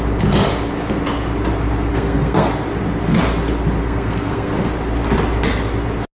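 Handling of a large cardboard shipping box and its plastic strapping: scraping and rustling, with four louder sharp scrapes or snaps, over a steady low hum. The sound cuts off suddenly near the end.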